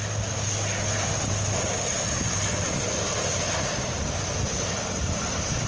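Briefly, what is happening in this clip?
Four turboprop engines of a Lockheed C-130 Hercules, loud and steady as it flies low past on its landing approach.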